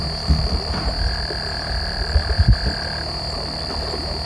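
Night-time chorus of frogs and insects: a steady high-pitched drone, joined by a lower trill for about two seconds in the middle. Two soft low thumps, one at the start and one about two-thirds of the way in.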